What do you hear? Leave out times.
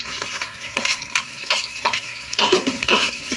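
Garlic sizzling in hot oil in an aluminium pot, a steady hiss.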